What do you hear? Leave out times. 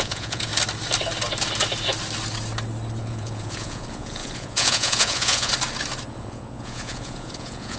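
Car cabin noise while driving: a steady low engine and road hum that swells and fades.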